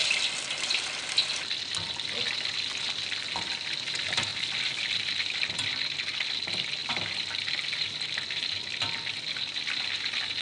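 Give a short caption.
Battered, marinated pork pieces deep-frying in hot oil in a steel wok.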